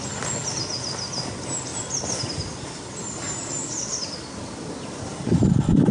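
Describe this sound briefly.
A songbird singing high, quick chirps that slide downward, in several repeated phrases, over quiet outdoor ambience.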